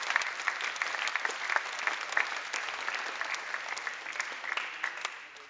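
Spectators applauding after a point in a table tennis match, a dense patter of clapping that thins out and fades near the end.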